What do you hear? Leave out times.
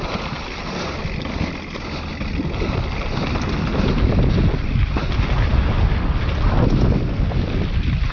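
Wind rushing over the microphone while a mountain bike rides down a dirt enduro trail.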